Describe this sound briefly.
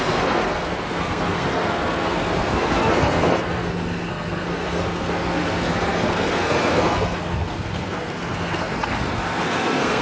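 Sea surf washing onto a sandy beach.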